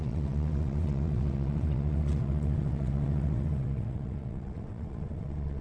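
Semi truck's diesel engine and road noise heard from inside the cab at highway speed: a steady low drone that eases slightly about three and a half seconds in and builds again near the end.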